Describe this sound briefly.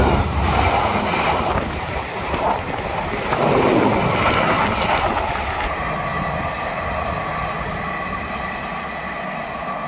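Container wagons of a long freight train rolling past at speed.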